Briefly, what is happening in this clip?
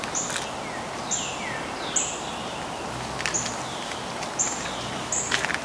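Outdoor background of birds calling.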